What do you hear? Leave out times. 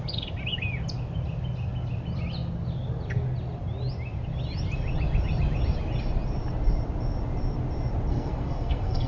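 Birds chirping.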